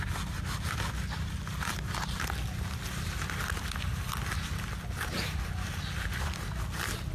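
A large kitchen knife cutting into an eel laid on leaves on the ground: irregular sharp taps of the blade striking through flesh into the leaves, about a dozen over several seconds.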